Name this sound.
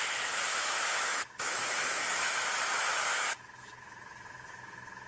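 airbrush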